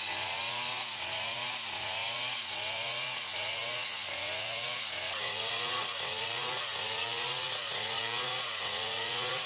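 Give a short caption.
Stihl chainsaw running under load as its long bar cuts through a palm trunk.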